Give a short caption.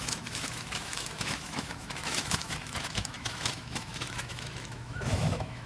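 Plastic bag rustling and crinkling with a scatter of small crackles as it is handled, over a faint steady low hum.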